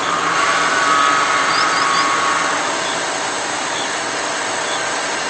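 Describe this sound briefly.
Insects in the grass trilling steadily at a high pitch, with a few faint bird chirps.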